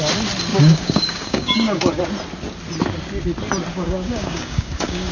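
Indistinct voices of people talking in the background, with scattered light clicks and knocks.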